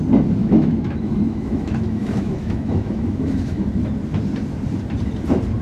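JR East 701-series electric train heard from inside the car, running with a steady low rumble and its wheels clacking over rail joints: two sharp clacks near the start and another near the end.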